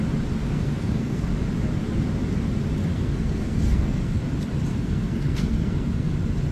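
Inside the cabin of a Chevrolet 4500 ARBOC Spirit of Freedom cutaway bus: a steady low engine and drivetrain rumble, with a few faint rattles or ticks in the second half.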